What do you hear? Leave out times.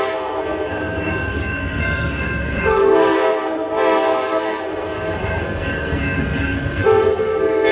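Amtrak GE P42DC diesel locomotive's horn sounding again and again as the train runs close past.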